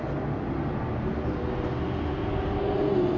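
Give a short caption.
Track-day cars' engines heard from beside the track as several cars pass, their notes rising and falling in pitch as they accelerate, shift and go by, over a steadier engine hum.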